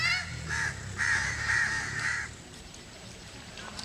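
Crows cawing: a quick run of short calls, then a few longer harsh caws that stop about two and a half seconds in.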